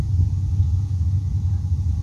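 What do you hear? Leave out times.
An engine running steadily with a low rumble that holds even.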